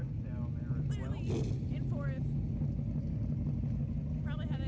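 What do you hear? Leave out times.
Dirt-track modified race car engines running hard. First comes in-car race audio.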